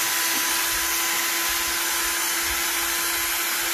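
Cordless drill running steadily at one speed, turning a small wire wheel brush inside a carburettor float bowl to scour out old dirt: a steady motor whine over a scratchy hiss.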